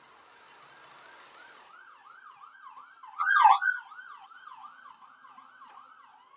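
Emergency vehicle siren: at first a steady held tone, then a fast rising-and-falling yelp, about two to three sweeps a second, with a louder blast about three and a half seconds in. It fades out near the end.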